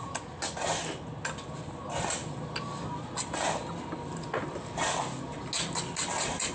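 Irregular small clicks and taps of cooked freshwater snail shells being handled and picked at by hand, with sharper eating noises bunched together near the end as a snail is put to the mouth.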